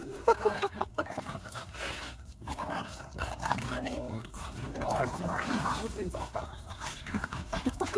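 A French bulldog and another dog play-fighting, with short repeated dog vocalisations over people talking.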